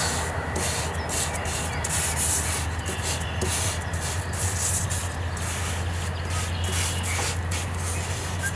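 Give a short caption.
Charcoal scratching across drawing paper on an easel in quick, irregular strokes.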